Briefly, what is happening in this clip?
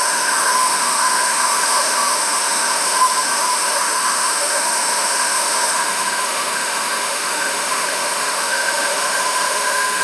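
Steady loud hiss of compressed air rushing into a hyperbaric recompression chamber as it is pressurised for the descent.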